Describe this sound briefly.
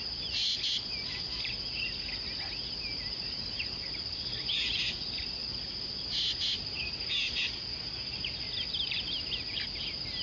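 A steady, high-pitched insect drone, with wild birds chirping and calling over it in repeated short bursts.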